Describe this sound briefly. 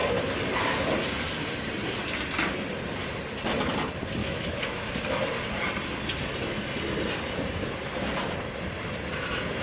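Freight train of tank cars rolling past close by: a steady rumble of steel wheels on rail with clicking over the rail joints and a few sharp clanks.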